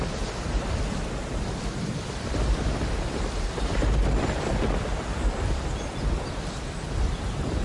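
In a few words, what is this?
thunderstorm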